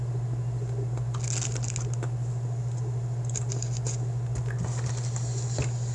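Clear plastic snack-cake wrapper crinkling in two short bursts of crackles, with a single click later, over a steady low hum.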